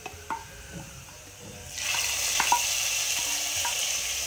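A wooden spatula clicks a few times against a small frying pan. Then, about two seconds in, a sudden loud sizzle starts and holds as hot oil with fried onion and garlic is tipped into a pot of vegetable curry to temper it.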